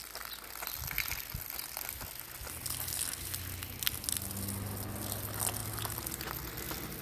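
Hand-washing a garment with detergent powder on rough pavement: scratchy rubbing and scrubbing of wet fabric against the ground. A low hum sets in about two seconds in and grows louder.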